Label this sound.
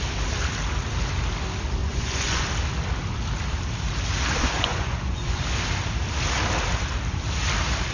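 waves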